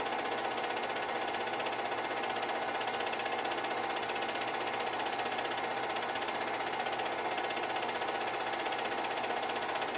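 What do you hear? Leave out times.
Film projector running steadily: a continuous mechanical clatter of the film-advance mechanism with a motor hum.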